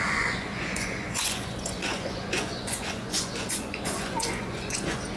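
Close-miked eating sounds: irregular wet chewing and lip-smacking clicks from a person eating rice and curry.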